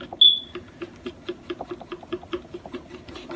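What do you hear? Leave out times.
A stick stirring JB Weld epoxy in a small cup.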